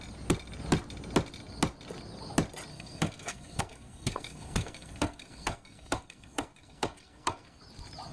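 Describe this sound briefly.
Cleaver strokes scaling a whole red fish on a wooden chopping block.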